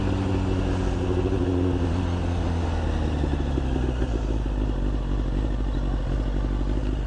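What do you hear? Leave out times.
Sport motorcycle engine running as the bike rides up at low speed.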